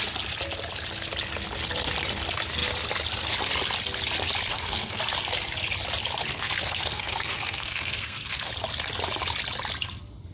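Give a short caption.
Water running steadily into a basin of grated coconut as it is rinsed to clear the cloudy water.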